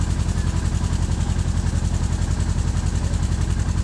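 Boat engine running steadily under way, a low, fast, even throb, with the hiss of wind and water above it.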